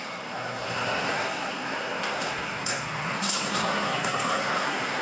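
Steady motor noise of road traffic coming in through the open shopfront, with a few light clinks of tableware between about one and a half and four seconds in.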